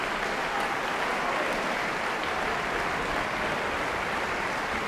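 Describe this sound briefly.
Concert audience applauding.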